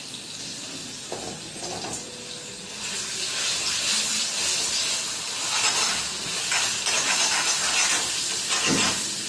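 Ground gongura chutney sizzling in hot tempering oil in a cast-iron kadai while a metal spatula stirs and scrapes it around the pan. The frying hiss grows louder about two and a half seconds in.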